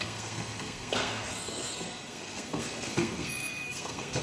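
Automatic cup mask (disposable respirator) production machine running, with clattering and clicking from its conveyors and pneumatic stations, a faint steady high whine, and a louder rush of noise about a second in.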